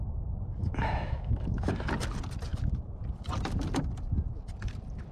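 Clicks and knocks on a plastic kayak deck as a freshly caught flathead is handled and unhooked, a cluster of sharp knocks and a rustle through the middle, over a steady low rumble.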